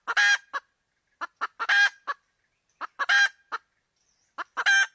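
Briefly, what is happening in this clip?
Red junglefowl hen calling.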